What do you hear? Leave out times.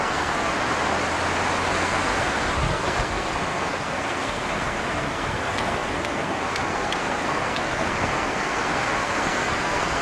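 Sea surf breaking and washing over a rocky shore.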